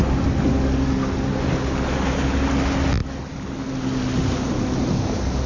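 Honda outboard motor running steadily under way, with the rush of the wake and water and wind buffeting the microphone. The level drops suddenly a little over three seconds in, and the engine carries on underneath.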